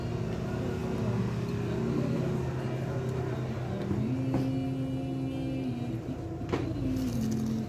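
A motor vehicle's engine running close by, holding a steady note, rising in pitch about three and a half seconds in and falling back near the end. A sharp click sounds about six and a half seconds in.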